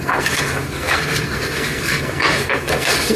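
Small objects being handled: a scattered string of light clicks, knocks and rustles, the sharpest about two and a half seconds in, over a faint low steady hum.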